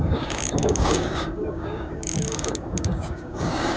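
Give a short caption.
Fishing reel being wound, its gears clicking in irregular spells.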